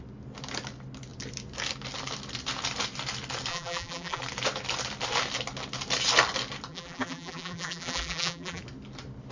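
Plastic and foil wrapping crinkling and crackling in quick, dense clicks as trading-card packs and cards are handled. It starts about half a second in, is busiest through the middle and thins out near the end.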